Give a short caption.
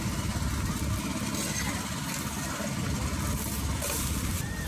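Omelette frying in a large iron pan on a gas stove.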